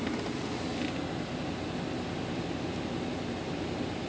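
Steady low hum inside a car's cabin with the car running, with faint rustling of paper slips in the first second.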